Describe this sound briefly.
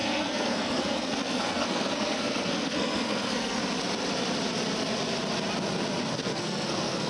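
Hot-air balloon propane burner firing in one long continuous blast, a loud steady rushing noise that starts abruptly, heating the air in the envelope.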